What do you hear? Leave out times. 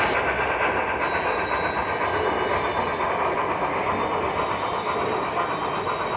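Model freight train running on metal track, a steady rumble and clatter of small metal wheels over the rails with a faint high steady tone running through it.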